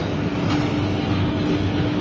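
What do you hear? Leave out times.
Gym cable pulldown machine in use.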